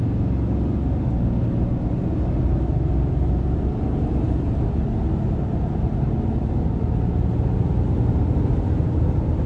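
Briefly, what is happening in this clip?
RAM 2500 AEV Prospector XL's turbo-diesel engine at full acceleration from a standstill to highway speed, heard inside the cab with road and tyre noise building. The truck is on 40-inch tires with stock gearing and takes off well.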